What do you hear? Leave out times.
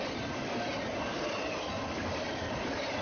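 Double-stack container well cars of a freight train rolling past close by: a steady, loud rumble of steel wheels on rail with a regular clickety-clack as the wheels cross rail joints.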